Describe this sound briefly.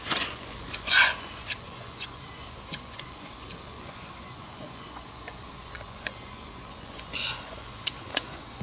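Steady high trill of crickets, with short, irregular sounds of a person drinking juice straight from a hollowed-out watermelon, bunched in the first two-thirds.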